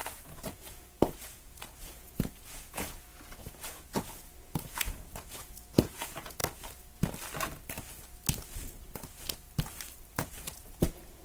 Walking on slightly crunchy road